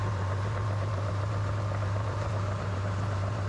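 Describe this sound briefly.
Small crawler dozer's diesel engine running steadily at a constant speed with a loud, even low hum, heard up close from the operator's seat as the machine moves through snow.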